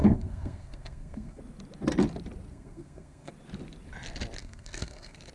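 Handling and movement noise aboard a small carpeted jon boat: a low rumble with scattered knocks and bumps, the loudest at the start and about two seconds in. Near the end comes a run of light clicks and crinkles as plastic packs of soft baits are handled.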